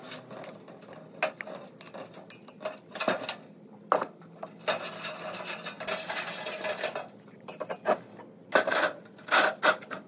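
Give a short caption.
Hand work on metal parts: irregular clinks, light knocks and scraping or rubbing strokes.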